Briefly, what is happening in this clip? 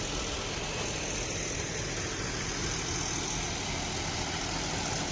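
John Deere 5405 CRDI tractor with its 2.9-litre turbo-intercooled diesel engine, running steadily.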